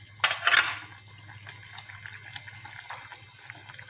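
A pot of chicken wings, vegetables and broth simmering, with faint scattered bubbling ticks over a low steady hum. A loud rush of noise lasting about half a second comes just under a second in.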